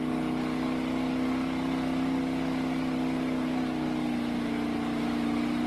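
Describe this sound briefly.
Pickup mud truck's engine held at steady high revs as it churns through a deep mud pit, the pitch only drifting slightly, with a hiss of spraying mud and water over it.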